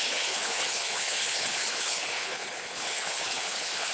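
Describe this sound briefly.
An 1861 Robert Stephenson & Co. steam locomotive starting away, with a loud continuous hiss of steam.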